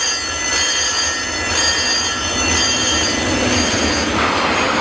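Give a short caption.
Level-crossing warning bell ringing, a steady pulsing high ring.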